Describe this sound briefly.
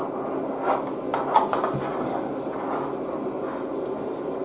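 Steady hum of a spectrum analyzer's cooling fan.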